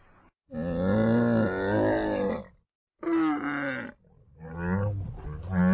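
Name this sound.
camel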